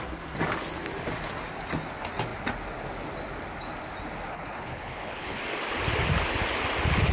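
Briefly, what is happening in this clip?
Footsteps clicking and knocking in a rock tunnel.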